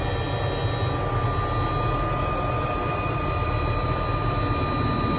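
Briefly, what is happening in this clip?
Helicopter engine and rotor running, heard from inside the cabin.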